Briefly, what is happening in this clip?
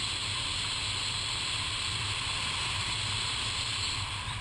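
Steady wind rushing over a helmet camera's microphone during a descent under an open parachute canopy, with uneven low buffeting.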